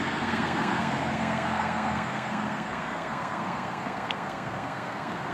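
Steady outdoor background noise with a faint low hum through roughly the first half, which fades away. A few faint ticks are also heard.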